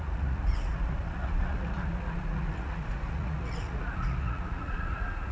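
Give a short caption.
Outdoor city-square ambience: a steady low rumble of traffic.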